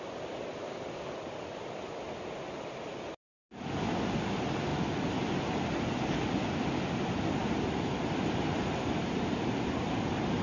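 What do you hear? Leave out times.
Whitewater river rapids rushing: a steady hiss of fast, broken water.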